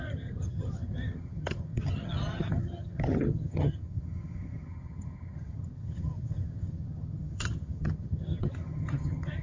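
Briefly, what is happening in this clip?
Distant, indistinct voices of players and spectators calling out at a baseball game, over a steady low rumble of wind on the microphone. A few sharp pops cut through.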